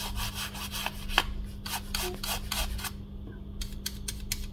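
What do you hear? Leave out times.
A bristle brush sweeping over the opened back of a Samsung Galaxy A54 5G phone to clear dust before the back cover goes on. It makes quick scratchy strokes in several runs, separated by short pauses.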